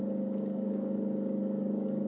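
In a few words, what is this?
car engine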